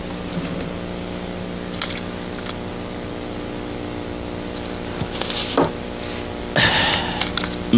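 A metal Chinese water pipe is lit and smoked over a faint steady hum, with a few soft clicks. About six and a half seconds in there is a short breathy puff as the smoke is blown out.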